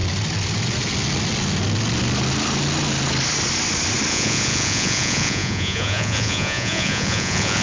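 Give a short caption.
Demolition derby cars' engines revving hard, the pitch rising and falling again and again as they push and ram one another, loud over a steady roar of noise.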